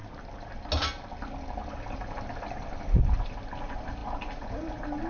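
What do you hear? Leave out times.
Mutton curry boiling hard in an open pressure-cooker pot, a steady bubbling and spluttering.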